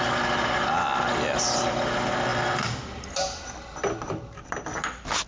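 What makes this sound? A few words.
drill press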